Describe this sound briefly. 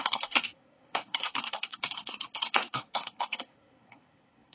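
Typing on a computer keyboard in two quick bursts of keystrokes, with a few scattered single clicks before and after.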